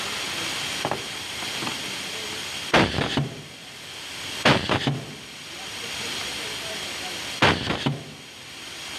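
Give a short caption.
Pneumatic cable insulation cutting machine cycling: about ten sharp bursts as its air cylinders clamp and cut, each with a short hiss of compressed air, several in quick pairs, over a steady hiss.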